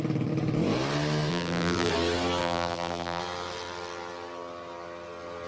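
Race-tuned 200 cc automatic scooter engine launching from the drag strip start line. About half a second in, the revs climb sharply, then hold at a high, steady pitch, fading a little as the scooter pulls away down the strip.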